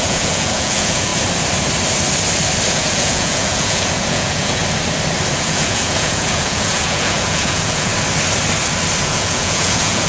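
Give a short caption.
Steady low rumble of the Great Lakes freighter Herbert C. Jackson's machinery as it passes close by, with a faint steady hum, mixed with wind on the microphone.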